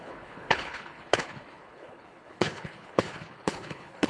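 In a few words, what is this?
fireworks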